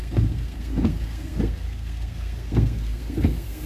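Heavy rain on a car, heard from inside the cabin over a steady low engine hum. The windshield wipers sweep across the glass in regular strokes, two or three close together every couple of seconds.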